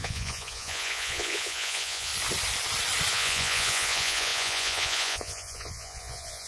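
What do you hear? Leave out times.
Pieces of hilsa fish frying in hot mustard oil in a metal wok.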